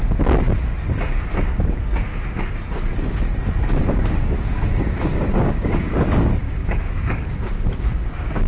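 Loaded freight train's covered hopper cars rolling past close by with a loud, steady rumble, their wheels clacking over the rail joints. A faint, high wheel squeal rises for a moment about four seconds in.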